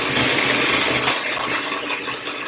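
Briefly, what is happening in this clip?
Small electric food chopper running in pulses on frozen banana chunks, a really loud grinding whir.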